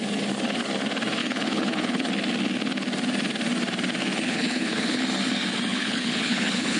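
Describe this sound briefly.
Helicopter's rotor and turbine engine running loud and steady as it hovers and sets down on the pad.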